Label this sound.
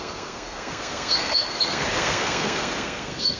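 waves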